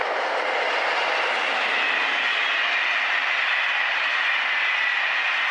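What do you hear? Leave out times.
A locomotive-hauled passenger train of SNCF Corail coaches passing at speed.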